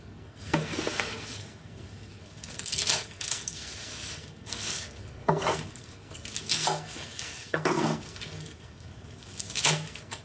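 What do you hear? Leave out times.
Kitchen knife chopping vegetables on a wooden cutting board: repeated knife strokes, each with a dull knock from the board.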